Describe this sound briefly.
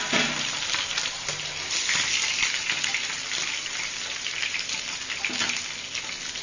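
Small parshe fish (mullet) frying in hot oil in a nonstick pan: a steady sizzle with scattered clicks and scrapes as a silicone spatula lifts the fish out.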